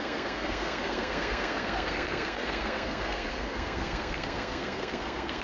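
Steady, even rushing noise, water-like, with no distinct events.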